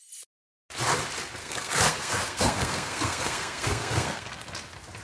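A plastic garbage bag crackling and rustling as it is handled, with irregular dull thumps, starting after a moment of silence about a second in.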